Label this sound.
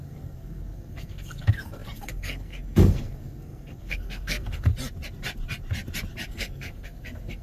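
dog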